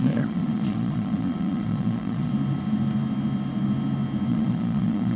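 Steady low hum of the conductance mill's electric motor and gearbox, running empty now that the grain has all been crushed.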